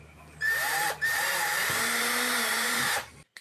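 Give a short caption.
Cordless drill pre-drilling screw holes in a PVC board, its motor pitch wavering as the bit cuts.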